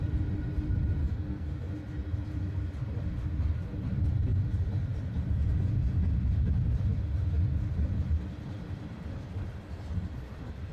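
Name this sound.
freight train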